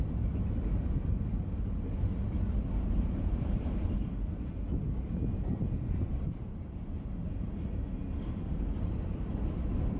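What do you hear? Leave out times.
Freight cars of a manifest train rolling past, a steady rumble of steel wheels on rail.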